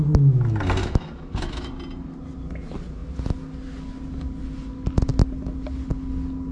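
A few sharp clicks and knocks, with a cluster of them about four and a half seconds in, over a steady low hum.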